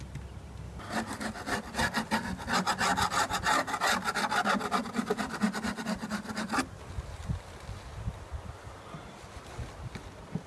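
A metal hive tool scraping a wooden beehive inner cover in rapid back-and-forth strokes, clearing off burr comb and wax. It starts about a second in and stops abruptly a little before seven seconds.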